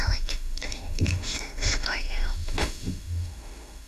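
A woman whispering close to the microphone, with sharp clicks scattered throughout and a few soft low bumps of her hands touching the microphone.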